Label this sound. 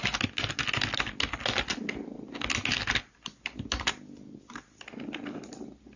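keyboard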